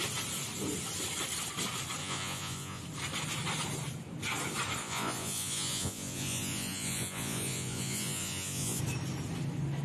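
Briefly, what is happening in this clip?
A high-pressure nozzle hissing as a car's interior footwells are cleaned out.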